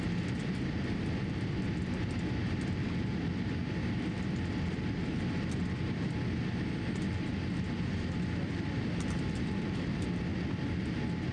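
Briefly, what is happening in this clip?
Steady cabin noise inside a Boeing 787-8 airliner on final approach: a low rumble of engines and airflow with a thin steady whine over it.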